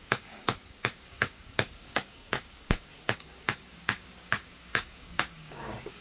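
Hardened knife blade, made from ship engine valve steel, chopping repeatedly into a cow bone on a wooden block: about fifteen sharp chops, close to three a second, stopping about a second before the end. It is a hardness test of the freshly hardened edge, which comes through without bending or chipping.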